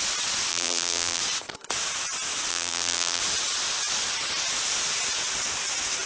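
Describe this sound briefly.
Hand-held gas blowtorch flame blowing steadily as it heats small steel bolts, washers and a steel handle hoop to darken them.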